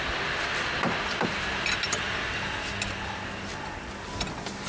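Steady faint hiss with a few light metallic clicks, two sharp ones about half a second apart about a second in and softer ticks later, from the new timing chain tensioner being threaded into a BMW N42 engine block and a 27 mm ring spanner being fitted onto it.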